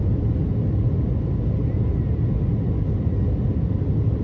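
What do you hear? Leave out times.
Steady cabin noise of an Airbus A320neo climbing above the clouds: an even, low roar of the engines and airflow through the fuselage, with faint steady hums over it.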